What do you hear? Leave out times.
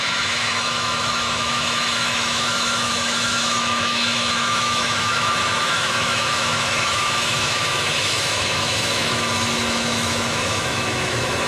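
Jet airliner's engines running loud and steady.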